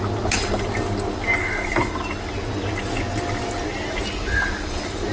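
A single sharp click about half a second in as a spark plug lead's cap is pushed onto its plug by hand, with faint handling sounds and a few short high chirps around it.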